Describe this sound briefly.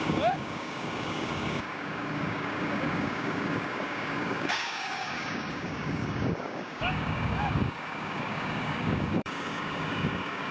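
Field sound of heavy military vehicles and equipment running steadily, with faint, indistinct voices. The sound changes abruptly several times, where shots are cut together.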